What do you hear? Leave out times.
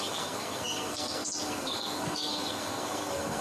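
Male American goldfinch singing: long runs of quick, high twittering notes in phrases with short breaks, over steady background noise.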